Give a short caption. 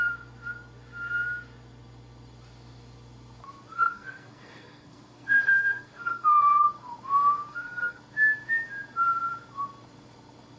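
A person whistling a meandering tune, single notes gliding up and down. A short phrase comes first.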